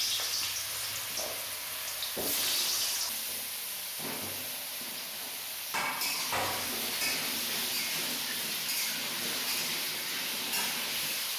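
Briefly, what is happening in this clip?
Potato cubes frying in hot oil in an aluminium kadai, sizzling loudly.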